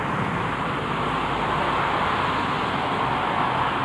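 Road traffic: a steady rush of passing cars that swells a little in the middle.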